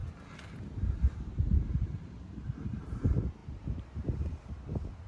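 Wind buffeting the microphone: an irregular low rumble that swells and dips throughout.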